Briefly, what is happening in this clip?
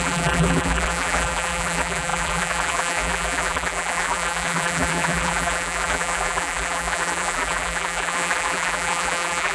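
Steady rain falling, an even hiss throughout, with a few brief low rumbles.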